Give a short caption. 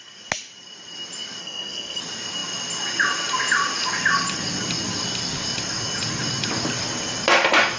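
A few sharp clicks and knocks from handling a Leatherman Surge multitool and a wine glass on a glass desktop, over a steady high-pitched whine. Short chirping sounds come and go.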